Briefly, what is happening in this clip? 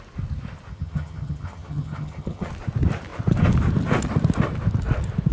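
Hoofbeats of a cantering racehorse on a soft all-weather gallop, a quick rhythm of dull strikes.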